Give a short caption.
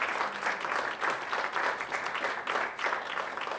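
Small audience applauding steadily.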